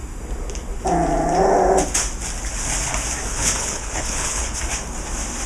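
A puppy gives one short pitched vocal sound, about a second long, about a second in. After it comes a faint crinkling and rustling of a plastic bag and newspaper as the puppies play and chew at them.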